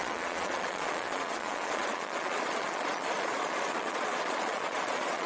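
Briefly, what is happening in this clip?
River water rushing over rocks in a steady, even rush of flowing water.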